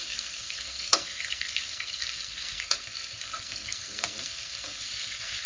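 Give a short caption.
Mushrooms deep-frying in hot oil in a wok: a steady sizzle, with a few sharp clicks of a metal spatula against the pan.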